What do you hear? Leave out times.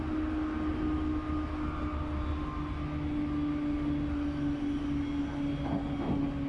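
Running sound of a JR East E531 series electric train heard from inside the car: a steady rumble of wheels on rail under a continuous motor whine whose pitch slowly falls.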